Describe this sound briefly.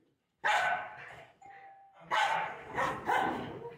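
Small dog barking in play.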